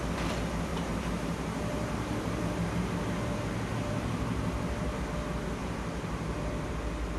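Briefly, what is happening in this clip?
Machinery in a container ship's engine room running.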